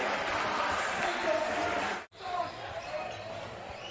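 Live indoor basketball game sound: crowd and court noise with a basketball bouncing. It cuts out abruptly for a moment a little past halfway, then carries on quieter.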